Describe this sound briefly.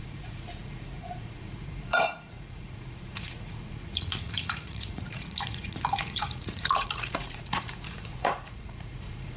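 Tableware handled on a countertop: a metal spoon clinking and scraping in a ceramic bowl, and scissors and a mug set down, heard as scattered sharp clicks and knocks.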